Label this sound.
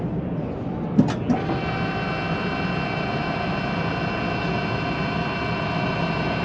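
pipe bender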